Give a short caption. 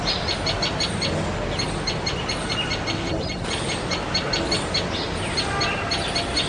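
Common tailorbird calling.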